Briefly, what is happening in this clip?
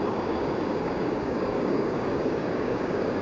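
Steady rushing of a swollen, fast-running river in flood.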